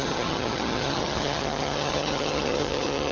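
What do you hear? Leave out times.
MGB race car's four-cylinder B-series engine running hard at racing speed, its note holding steady for stretches and stepping up and down with gear changes.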